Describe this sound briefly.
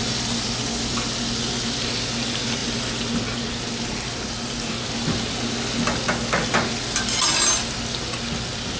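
Tempura-battered salt cod (bacalao) deep-frying in a pan of hot oil, a steady sizzle.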